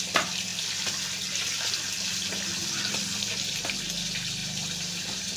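Steady hissing background noise with a low hum under it and scattered light clicks, one sharper click about half a second in.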